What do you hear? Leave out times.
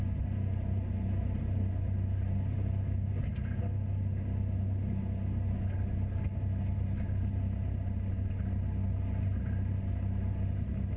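A vehicle engine running steadily with a low drone.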